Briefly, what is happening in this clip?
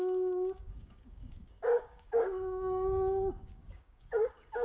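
Grand Bleu de Gascogne scent hounds baying on a hare's line.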